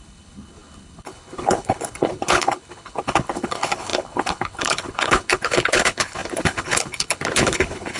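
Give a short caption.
Close handling noises in a small room.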